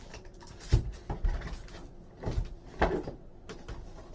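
Foil trading card packs rustling as they are pulled out of their box and stacked, with a few light knocks as they are set down on the table, about a second in and twice more around the middle.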